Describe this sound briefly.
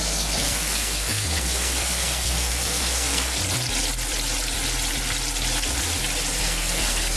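Flour-dredged chicken breast deep-frying in a pot of hot oil: a steady sizzling hiss.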